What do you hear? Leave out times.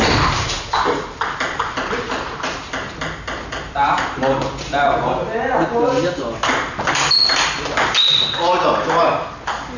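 Table tennis ball clicking off bats and the table in quick sharp knocks.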